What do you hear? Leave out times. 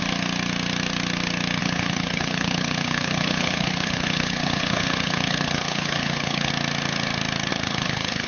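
Pulling garden tractor's engine running hard and steady at high revs, with a loud rattle and hiss over its drone.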